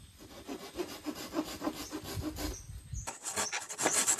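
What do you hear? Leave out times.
Hand saw cutting through a green bamboo pole in quick back-and-forth strokes. It comes in several bouts.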